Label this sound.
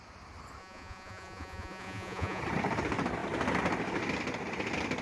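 high-speed train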